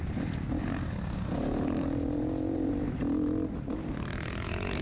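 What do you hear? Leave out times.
Dirt bike engine heard from onboard, running hard, its pitch rising and falling with the throttle.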